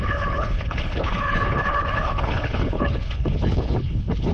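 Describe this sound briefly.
Enduro motorcycle running hard with heavy wind rush, a steady loud rumble throughout.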